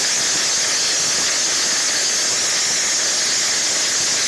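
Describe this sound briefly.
A small RUD-14 liquid rocket engine burning gaseous oxygen and ethanol, firing on a test stand.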